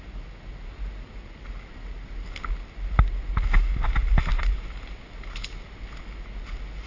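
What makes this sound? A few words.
airsoft gun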